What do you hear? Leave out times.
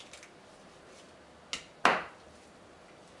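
Hammer tapping plastic wall plugs into holes drilled in a brick wall.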